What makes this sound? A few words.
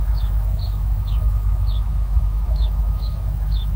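bird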